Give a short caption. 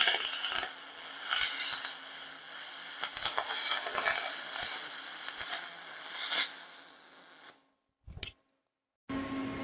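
Aluminium MIG welding with a handheld spool gun.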